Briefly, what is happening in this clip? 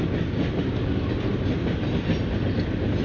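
Union Pacific freight train of boxcars rolling past at close range: a steady, loud noise of steel wheels running on the rails.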